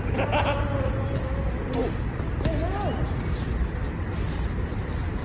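Futsal players shouting to each other across the court: a few drawn-out calls, one about half a second in held for over a second, another around two and a half seconds in, over a steady low hum.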